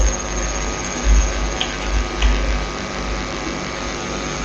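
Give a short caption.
Low, steady electrical mains hum picked up by the recording microphone.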